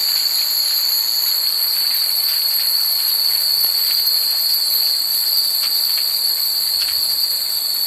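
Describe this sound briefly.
Steady high-pitched shrilling of night insects, with faint, scattered tinkles of wind chimes.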